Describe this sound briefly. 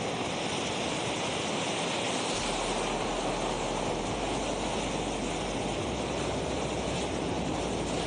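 A homemade jet of about 500 bundled matches burning all at once, making a loud, steady rushing hiss as flame shoots out of its back end.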